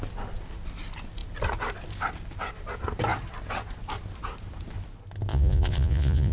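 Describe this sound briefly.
Split firewood logs knocking and clattering together as they are pulled from a woodpile and gathered in the arms, a run of irregular wooden clicks and knocks, with a dog panting.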